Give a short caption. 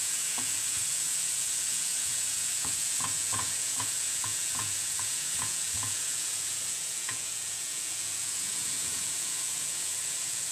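Minced beef and onions frying in a shallow pan, sizzling steadily while a wooden spatula stirs the mince, scraping and tapping against the pan.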